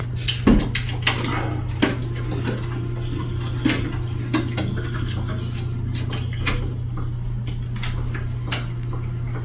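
Irregular light clicks and taps of a small hand tool working the bolts of a bakers rack's cross stabilizer as it is tightened, over a steady low hum.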